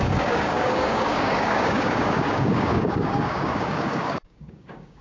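Wind buffeting the camera microphone over street noise, with gusts of low rumble. It cuts off suddenly about four seconds in, leaving a quiet room.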